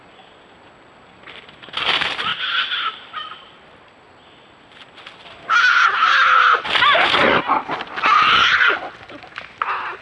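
American black bear cub squalling in distress: a short burst of calls about one and a half seconds in, then a louder, longer run of bawling cries from about six seconds to about nine and a half.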